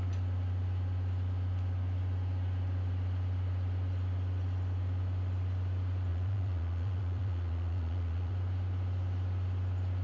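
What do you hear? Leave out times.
DE10 diesel-hydraulic locomotive idling.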